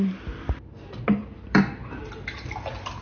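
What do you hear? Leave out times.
A spoon serving saucy pork igado onto a plate: wet, sloppy scooping and plopping with several light clicks of the spoon against the dish.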